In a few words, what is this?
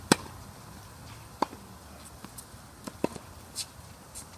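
tennis ball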